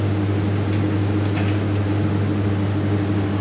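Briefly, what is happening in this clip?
Steady electric hum of a refrigerated chiller's cooling unit, fan and compressor running, with a few light clicks scattered through.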